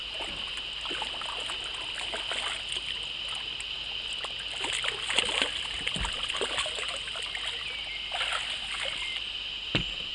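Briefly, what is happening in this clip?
Handling and release of a common carp at the water's edge: scattered knocks and short splashy scuffles.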